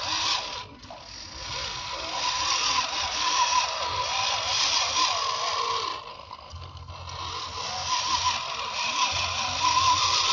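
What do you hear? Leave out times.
Drivetrain of a handmade 1/10-scale RC rock crawler whining under a steady hiss, its pitch wavering up and down with the throttle.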